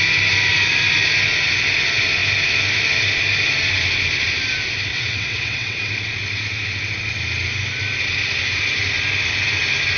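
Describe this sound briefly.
Snowmobile engine running steadily while riding along a trail, its note rising and falling gently over a constant hiss.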